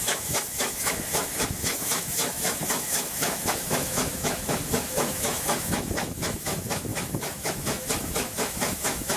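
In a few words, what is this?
steam locomotive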